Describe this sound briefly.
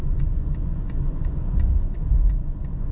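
Car driving at speed, heard inside the cabin: a steady low rumble of road and engine noise.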